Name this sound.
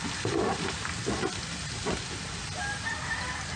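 frying onion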